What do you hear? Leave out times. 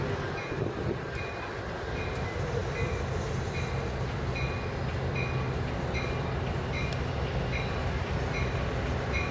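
Amtrak California F59PHI diesel-electric locomotive and its passenger train moving through the station.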